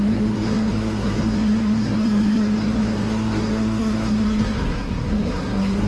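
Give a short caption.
CFMoto CForce 450L ATV's single-cylinder engine running under way at a steady speed.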